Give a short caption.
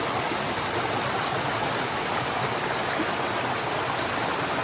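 Shallow rocky creek running over small cascades and riffles: a steady rush of flowing water.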